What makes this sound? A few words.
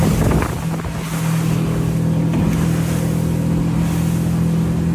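motorboat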